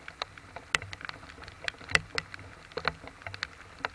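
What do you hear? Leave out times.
Rain pattering.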